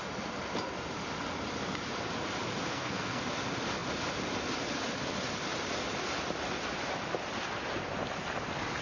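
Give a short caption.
A Toyota Tacoma pickup driving through a shallow creek, its wheels throwing up water in a steady loud rush of splashing.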